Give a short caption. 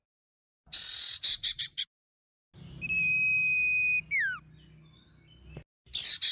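Common iora (sirtu/cipoh) calls: harsh rasping chatters alternating with clear whistles. Some whistles are held level and end in a falling slur; others are quick rising notes, in short bursts with silent gaps between.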